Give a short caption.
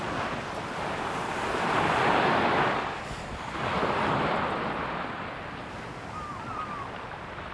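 Sea surf washing onto a sandy beach.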